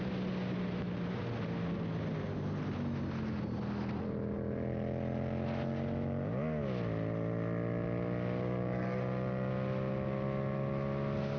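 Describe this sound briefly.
Motorcycle engines and exhausts running under steady engine tones, with pitch climbing several times as the throttle is opened.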